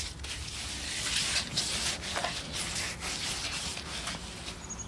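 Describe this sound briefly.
Gloved hands rubbing a dry spice mix into raw lamb shoulders on a metal tray.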